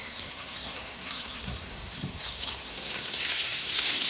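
Water from a garden hose pouring and splashing onto wet soil in a garden bed, starting about three and a half seconds in. Before that, faint background with a few soft low thumps.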